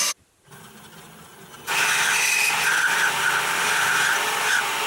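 Metal lathe boring the inside of a bore in a block held in a four-jaw chuck. A low hum of the lathe running comes first. About two seconds in a loud, steady cutting noise starts, with a ringing tone, and stops suddenly near the end.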